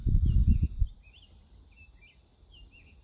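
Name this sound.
insects and bird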